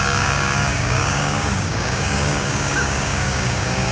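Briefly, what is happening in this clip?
An engine idling steadily, with a repeated wavering, rising-and-falling note over it.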